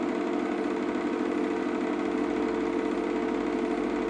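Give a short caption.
Steady mechanical drone of a small machine running, even in pitch and level throughout.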